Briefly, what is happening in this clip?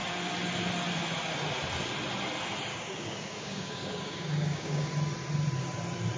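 Hoover HF9 cordless stick vacuum running as its powered brush head is pushed over a hard floor through spilled granules.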